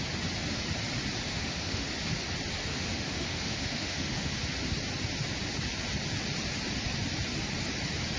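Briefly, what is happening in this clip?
The Beas river in flood, swollen by a night of heavy rain, its muddy water rushing over boulders in a loud, steady torrent.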